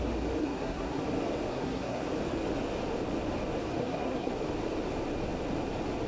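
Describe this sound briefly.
Steady road and engine noise heard from inside a car driving in slow city traffic.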